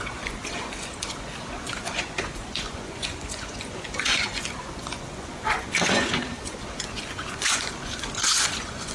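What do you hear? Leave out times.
Eating sounds of people chewing and biting food taken by hand.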